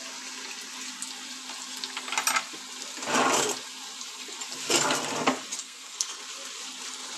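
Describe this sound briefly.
A quesadilla deep-frying in plenty of hot oil, sizzling with a steady hiss.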